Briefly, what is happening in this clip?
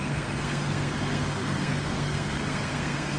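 Steady low hum over an even hiss of running room machinery, such as the pumps, filters and air handling around display aquariums.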